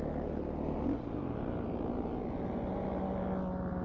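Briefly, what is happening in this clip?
Dirt bike engine pulling away from a stop and running under way.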